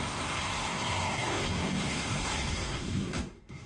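Cordless drill driving a 3.5-inch hole saw through a wall, running steadily, then stopping about three seconds in, with two short bursts near the end.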